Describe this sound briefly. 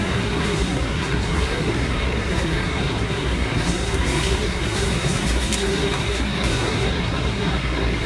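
NS DDZ double-deck electric multiple unit running along the line, heard from the driver's cab: a steady low rumble of wheels on rail with a faint high whine.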